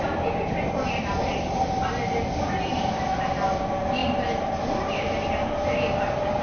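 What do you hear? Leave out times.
Inside an SMRT C151 metro car as it gathers speed: the traction motors give a rising whine in several tones over the steady rumble of wheels on rail.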